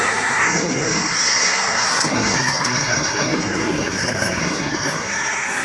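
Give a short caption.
Boeing 737-700's twin CFM56-7B turbofan engines running at high power as the jet rolls down the runway for takeoff. A steady, loud jet roar.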